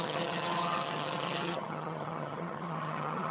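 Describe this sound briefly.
Renault Clio hillclimb car's engine at full throttle, revving hard. The pitch climbs and drops again and again with gear changes and lifts for corners, and the sound changes abruptly a few times where the footage cuts.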